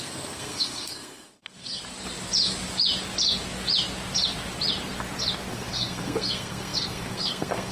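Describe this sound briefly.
Outdoor garden ambience in short edited segments.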